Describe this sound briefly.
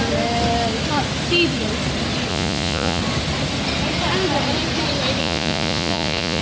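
Tropical cyclone wind and heavy rain making a steady, very loud rushing noise, with faint voices in the background at times.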